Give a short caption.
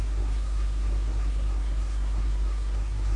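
Steady low electrical hum picked up by the recording, with a constant buzz on top.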